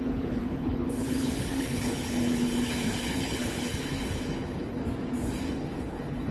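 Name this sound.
train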